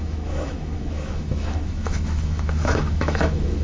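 Tarot cards being handled and slid on a cloth-covered table, faint at first, then two sharp card snaps about three seconds in as the next card is pulled from the deck.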